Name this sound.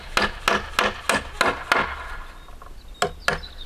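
hatchet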